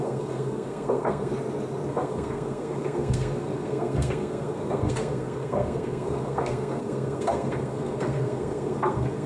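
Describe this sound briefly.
Beko WDC7523002W washer-dryer tumble-drying: a steady hum from the drum motor and drying fan.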